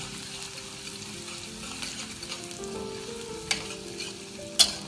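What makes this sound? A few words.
frying food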